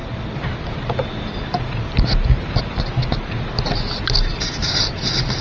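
Dry autumn leaves rustling and crackling in short irregular bursts, with two sharper clicks about two and four seconds in.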